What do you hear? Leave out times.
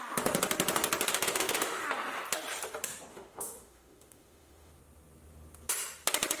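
A fast rattle of hits and crashes as a TV set is smashed.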